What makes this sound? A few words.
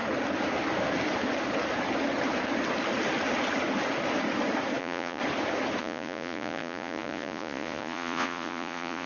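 river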